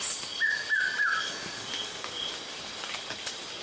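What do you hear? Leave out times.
Forest birds calling.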